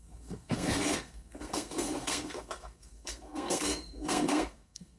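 Handling sounds from Peeps candy packaging on a countertop: a few short bursts of rustling and light knocks about a second apart, with quiet gaps between.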